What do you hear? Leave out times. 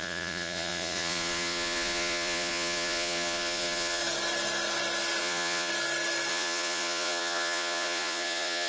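Small 300 W hot air gun running steadily, its fan blowing with an even rushing hiss and a steady high whine.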